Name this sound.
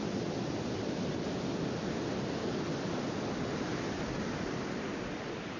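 ocean waves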